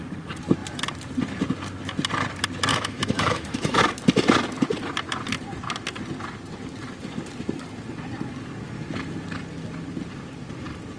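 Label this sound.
horse hooves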